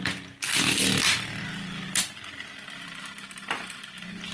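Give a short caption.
Metal Beyblade spinning tops launched onto a plastic tray.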